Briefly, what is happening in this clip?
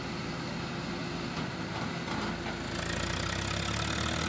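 Eicher 650 tractor's diesel engine working hard under load, pulling a loaded trolley through soft dirt.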